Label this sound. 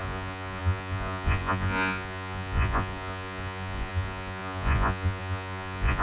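computer mouse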